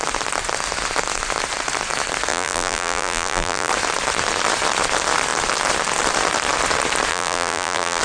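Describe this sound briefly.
Steady rain falling, a dense, even patter of drops.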